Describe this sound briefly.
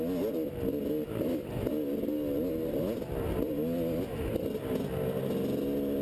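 Dirt bike engine running close by and muffled, its pitch rising and falling constantly as the throttle opens and closes.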